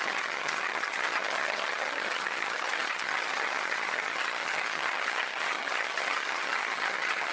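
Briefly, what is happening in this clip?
Large audience applauding steadily: dense, continuous clapping.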